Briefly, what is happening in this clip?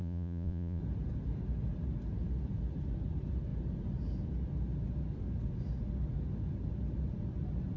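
Cabin noise of an Airbus A321neo during landing, heard from a passenger seat.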